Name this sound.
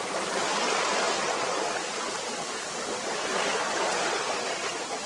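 water against hull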